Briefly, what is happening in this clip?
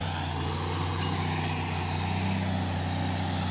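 Diesel engine of a loaded logging truck running steadily as it pulls along a muddy dirt track.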